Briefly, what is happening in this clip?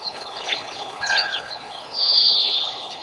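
Birds calling in open parkland.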